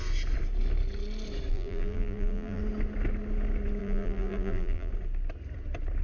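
Toyota Tacoma pickup's engine pulling hard up a sand dune over a deep rumble, its pitch rising about a second in and holding steady, then dropping away about five seconds in as the truck tops the crest.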